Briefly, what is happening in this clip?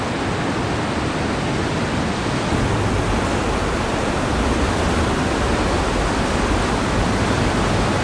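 Ocean surf.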